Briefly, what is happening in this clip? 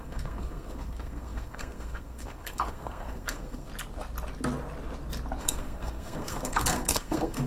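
Close-miked chewing and mouth sounds of people eating curry rice and rice bowls, with frequent small clicks of spoons and chopsticks against ceramic bowls.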